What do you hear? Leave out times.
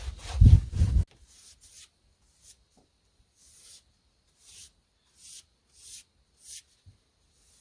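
A brush scrubbing a finish onto rough log wood in quick, short rasping strokes.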